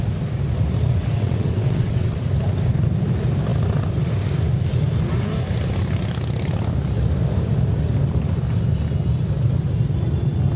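Steady, loud low rumble of many motorcycle engines running together as a convoy rides past.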